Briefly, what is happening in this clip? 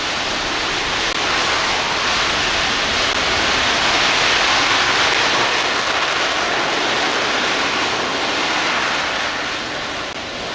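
RS-25 liquid-hydrogen/liquid-oxygen rocket engine firing steadily on a test stand, a continuous rushing roar of exhaust.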